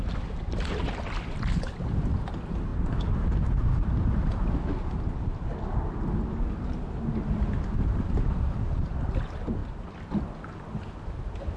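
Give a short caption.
Wind buffeting the microphone on an open boat, a steady low rumble that rises and falls.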